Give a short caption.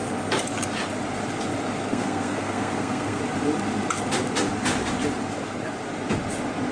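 A metal spoon clinking against a metal bowl and the rim of a large cooking pot as salt is sprinkled over vegetables, over a steady kitchen hiss.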